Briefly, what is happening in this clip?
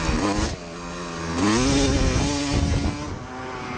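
1992 Kawasaki KX250's two-stroke single-cylinder engine under way, revving up and falling back again and again as the throttle is opened and closed on the trail.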